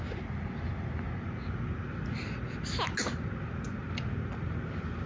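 Baby sneezing: one short sneeze at the start and two more in quick succession about three seconds in, each dropping in pitch, over a steady low background hum.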